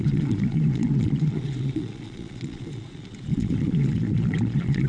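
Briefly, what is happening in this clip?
Scuba diver's regulator exhaling, heard underwater.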